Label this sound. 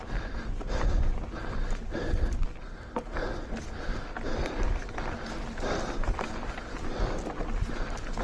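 breathing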